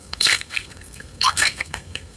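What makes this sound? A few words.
slime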